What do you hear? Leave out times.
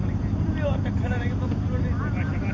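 Cricket players' voices calling out across the field in short shouts over a steady low hum.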